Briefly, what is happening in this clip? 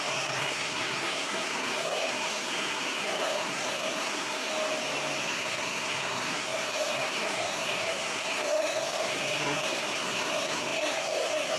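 Upright bagless vacuum cleaner running steadily while being pushed back and forth over a bare concrete floor: a constant motor whine over an even rush of air.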